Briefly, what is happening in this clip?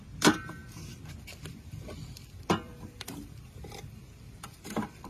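Metal cookware clanking: a lidded aluminium pot and lid knocking against a steel wok on a wood-fired stove. There are three sharp clanks.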